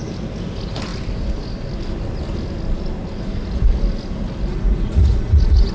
Soundscapes > Urban
250629 08h05 Albi Church of St. Salvy - Bells - MKE600
Subject : Recording the Church of St. Salvy with a shotgun mic aiming for the bells. Date YMD : 2025 June 29 Morning 08h05 (probably like 08h04 and 50s or there about.) Location : Church of St. Salvy Albi 81000 Tarn Occitanie France. Sennheiser MKE600 with stock windcover P48, no filter. Weather : Sunny no wind/cloud. Processing : Trimmed in Audacity. Notes : There’s “Pause Guitare” being installed. So you may hear construction work in the background.